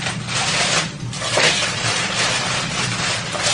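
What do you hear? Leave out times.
Gift wrapping paper being torn open and crumpled by hand: continuous crackling and rustling.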